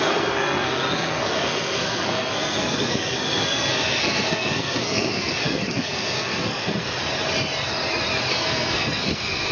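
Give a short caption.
Intercity passenger coaches rolling past on a curved track, their wheels squealing in several high steady tones over a continuous rumble.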